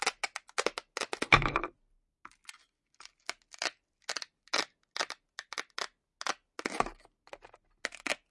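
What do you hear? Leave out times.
Velcro (hook-and-loop) fasteners ripping apart in repeated crackly bursts as wooden toy fruits and vegetables are sliced apart with a toy knife. A few louder rips stand out among the softer crackling.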